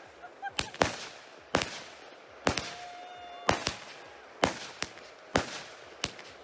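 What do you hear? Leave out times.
Fireworks going off shot after shot.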